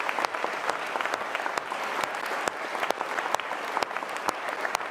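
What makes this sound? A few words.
applause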